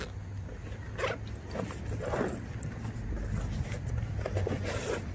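Zipper on a nylon backpack being pulled open in a few short runs, with the pack's fabric rustling, over a low steady hum.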